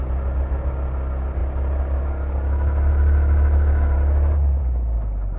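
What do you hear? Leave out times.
Rental go-kart's small engine running hard, heard from the driver's seat.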